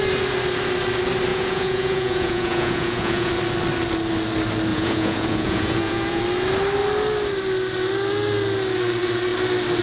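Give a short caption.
Brotherhobby Returner R5 brushless motors and 5-inch HQProp propellers on an FPV quadcopter, whining steadily in flight as heard from the onboard camera.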